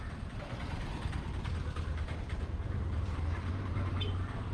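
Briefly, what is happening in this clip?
Street traffic.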